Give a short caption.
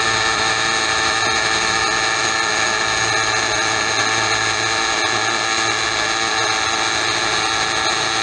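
Robotic Synchro-feed MIG welding arc running on aluminium wire, depositing a bead layer by layer in wire-arc additive manufacturing: a steady, even buzz.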